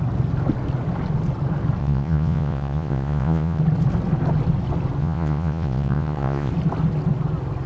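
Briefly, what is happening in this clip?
Steady low hum of a motorboat running slowly on the water, with wind on the microphone and small waves slapping.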